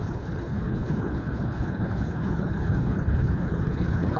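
Steady low rumbling noise with an even hiss over it, and a brief faint squeak near the end.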